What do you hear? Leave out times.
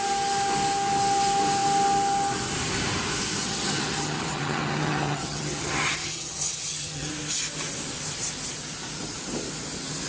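1325 CNC router's spindle cutting lettering into a wood board: a steady hiss of cutting with a spindle whine.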